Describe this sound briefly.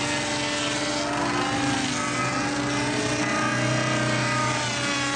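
Tracked skid steer's diesel engine and hydraulic rotating tree saw running hard while the disc blade cuts through a stump.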